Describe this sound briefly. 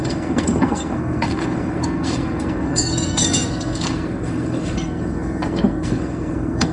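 Scattered metallic clinks and clicks as new rear drum-brake shoes, return springs and adjuster are fitted onto a Kia Pegas backing plate by hand, over a steady low hum.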